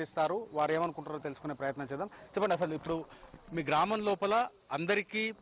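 A man talking almost without pause, over a steady high-pitched chirring of insects.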